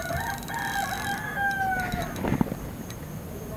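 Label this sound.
rooster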